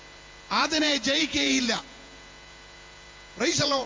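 A man's voice through a microphone in two short spells, one about a second in and a brief one near the end. A steady electrical mains hum is heard in the pauses.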